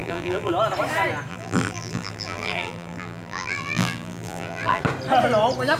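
Young men's voices calling out on and around a volleyball court, with two sharp slaps of the volleyball being hit, about four seconds in and again a second later; the second hit is the loudest sound.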